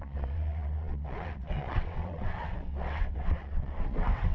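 A shop towel wiping the car's rear dash and side trim dry. It makes repeated rubbing swishes, about two a second.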